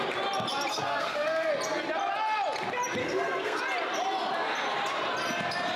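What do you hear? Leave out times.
Live basketball game sound in a gym: a basketball bouncing on the hardwood court, with short impacts scattered throughout, under many overlapping voices of players and spectators.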